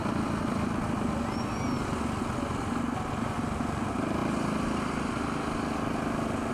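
Mini bike's small engine running steadily while riding at cruising speed, with wind rushing past.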